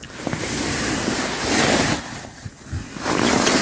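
Soft rustling of fabric inside an ice-fishing tent, rising in two swells: one from about half a second in to about two seconds, and another from a little past three seconds.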